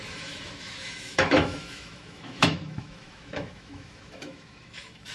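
A stainless steel pot is knocked and scraped against a gas stove's cast-iron grate as it is tipped on the burner: four or five sharp clanks, the second of them the sharpest, over a steady hiss.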